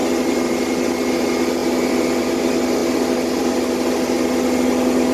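Steady mechanical hum from a running machine, holding one even pitch with no change in level.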